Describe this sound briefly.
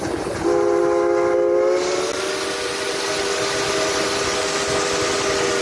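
Steam locomotive's chime whistle blowing two long blasts, a chord of several notes sounding together.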